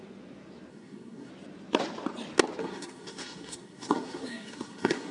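Tennis balls struck with rackets during a rally on a clay court: several sharp hits, beginning about two seconds in after a quiet stretch of low background noise.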